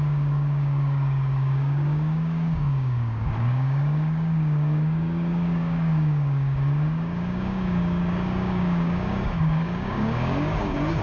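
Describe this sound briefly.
The 3.4-litre Toyota Supra drift car's engine heard from inside the cabin: the revs climb and drop again and again as the throttle is worked.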